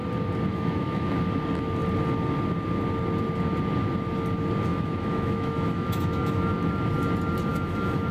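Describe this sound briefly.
Cabin noise inside an Airbus A321 in flight: the steady drone of its IAE V2500 engines and the rush of air past the fuselage, with a few steady whining tones.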